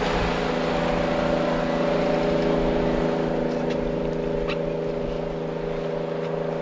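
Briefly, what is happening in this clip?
A rigid inflatable speedboat passing at high speed, its engine holding a steady drone under the hiss of spray and water.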